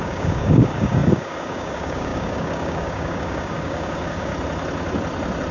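Steady low outdoor rumble with a short burst of louder low buffeting about a second in. No bird calls are heard.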